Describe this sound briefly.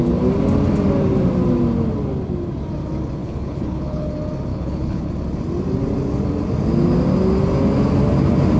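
Volvo B7LA Wright StreetCar articulated bus heard from inside the cabin, with the loud, hoover-like whine of its engine cooling fan over the diesel engine.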